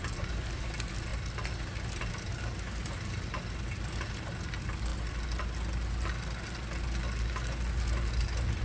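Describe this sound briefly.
Steady low rumble of wind and handling noise on a handheld camera's microphone as it is carried along at walking pace, growing a little louder over the stretch, with a few faint clicks.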